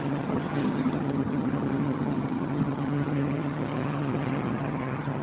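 Ground fountain firework spraying sparks with a steady hiss, under a faint low hum. A single sharp click comes near the middle.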